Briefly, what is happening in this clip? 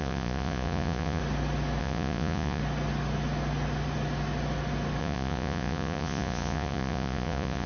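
Steady mechanical hum of kitchen equipment.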